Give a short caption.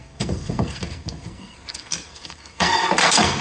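Hand tools and small metal engine parts being handled and set down on a workbench: a few sharp metallic knocks.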